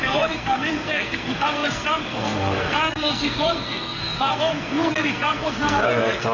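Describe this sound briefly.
A man's voice talking steadily at a low level, most likely the television commentary on the football match footage playing on screen.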